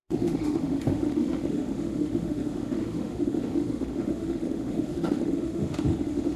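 Oven fan running with a steady hum, with a few light knocks over it.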